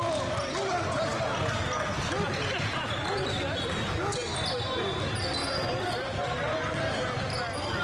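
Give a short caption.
Basketballs bouncing on a hardwood gym floor, steady throughout, with indistinct voices of players echoing in a large gym.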